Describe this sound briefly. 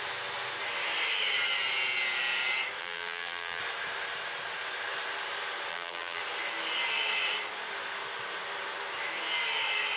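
Electric angle grinder whining steadily and grinding into a steel pipe, turning harsh and louder each time the disc bites.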